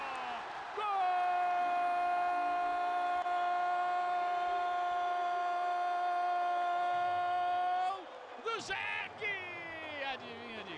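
Sports commentator's drawn-out goal cry, a single steady note held for about seven seconds over crowd noise, followed by excited speech.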